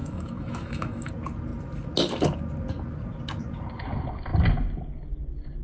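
Wet mouth sounds of biting and sucking at jelly inside a knotted plastic baggie, trying to squeeze it out, with small clicks and plastic rustle and one sharp smack about one and a half seconds in.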